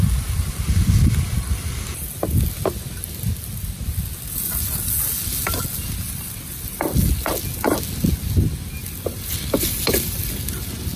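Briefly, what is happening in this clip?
A wooden spatula and utensils scraping and knocking against a steel wok as stir-fried noodles are turned and served out.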